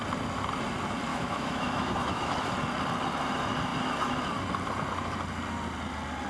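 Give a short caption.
KTM 790 Adventure R's parallel-twin engine running while under way, its pitch slowly rising and falling with the throttle.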